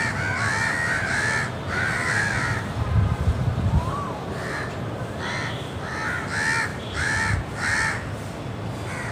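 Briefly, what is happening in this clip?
A flock of crows cawing, many short harsh calls repeating and overlapping.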